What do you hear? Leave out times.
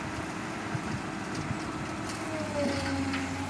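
A small diesel dump truck's engine runs steadily as its bed is tipped.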